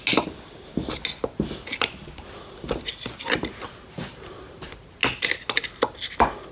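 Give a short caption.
Sharp metallic clicks and clinks, irregular and coming in clusters, as a thin steel snap ring is worked into its groove in the steel drum of a John Deere 310D reverser forward clutch pack.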